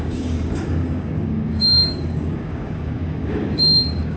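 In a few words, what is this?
elevator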